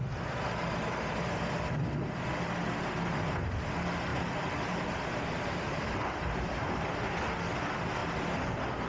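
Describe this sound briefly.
Commercial rack conveyor dishwasher running: a loud, steady noise of pumps and water spray with a low drone underneath.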